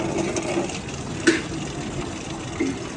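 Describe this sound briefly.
Water running from a rain-barrel tap into a plastic watering can, filling it in a steady stream.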